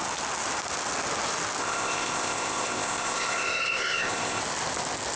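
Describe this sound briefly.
Plastic toy train and its track burning after being doused with fuel: a steady crackling hiss with a few sharp pops.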